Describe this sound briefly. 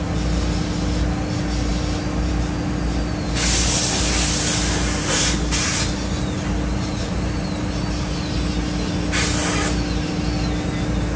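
Steady low hum of workshop equipment with three short hisses over it.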